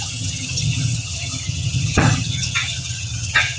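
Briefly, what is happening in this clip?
Spiced onion masala frying gently in a kadai: a low, steady sizzle.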